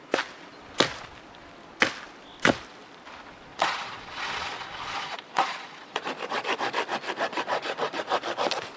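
Dry dead branches snapping with six sharp cracks, then a fast even rasping of wood, about ten strokes a second, for about three seconds.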